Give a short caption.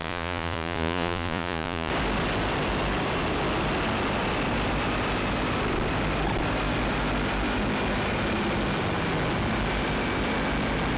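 Model airplane's motor and propeller heard from on board the plane: a loud, steady, noisy drone with a faint whine slowly falling in pitch.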